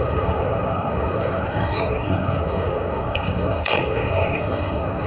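Low steady background noise with a bird chirping faintly in a few short gliding notes about one and a half seconds in, and a single sharp click about three and a half seconds in.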